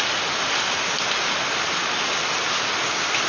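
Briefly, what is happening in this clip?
Steady rain falling, an even hiss.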